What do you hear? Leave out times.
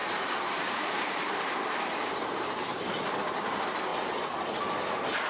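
Big Thunder Mountain Railroad mine-train roller coaster running on its track, heard from a rider's seat: a loud, steady rattle and rumble of the cars and wheels.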